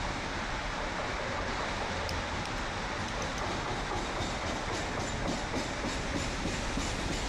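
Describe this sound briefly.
CTA rapid transit trains.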